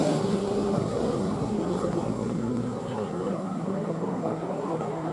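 A steady engine hum, slowly fading, with a few faint short bird chirps around the middle.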